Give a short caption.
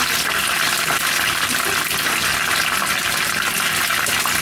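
Chicken pieces shallow-frying in hot oil in a wok: a steady sizzle with dense, fine crackling.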